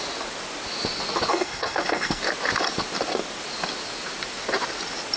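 Scattered light clicks and rattles of small metal hand tools being handled: a die, its die wrench and a screwdriver, with the die being set back into a plastic tap and die set case. The clicks bunch up about one and a half and two and a half seconds in.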